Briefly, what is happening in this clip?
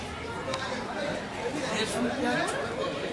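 Several people talking over one another: overlapping chatter.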